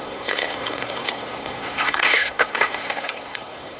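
Small clear plastic zip bag crinkling and rustling in the hands, with irregular light clicks from the metal split rings and clip inside it. The loudest crinkling comes about two seconds in.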